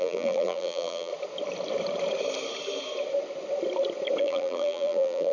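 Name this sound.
scuba regulator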